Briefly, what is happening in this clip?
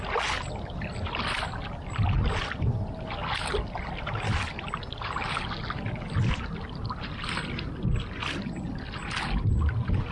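Kayak paddle strokes on calm lake water.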